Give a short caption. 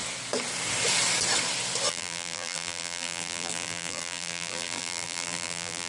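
Chicken, ginger, onion and wood ear mushrooms sizzling in a hot wok while a metal spatula stirs them, with repeated scrapes and clicks of the spatula against the pan.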